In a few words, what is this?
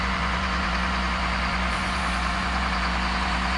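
truck engine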